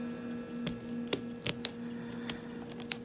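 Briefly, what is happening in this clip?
Lock pick working the pins of an Albert Lebel challenge lock cylinder, with a tension wrench in the keyway: about eight small, irregular metallic clicks.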